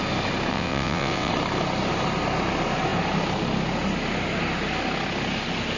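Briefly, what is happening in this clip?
Helicopter with a shrouded (fenestron) tail rotor running on the ground.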